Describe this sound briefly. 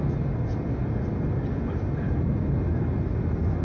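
Steady rumbling room noise of a large indoor hall, with indistinct voices mixed in and a few faint clicks.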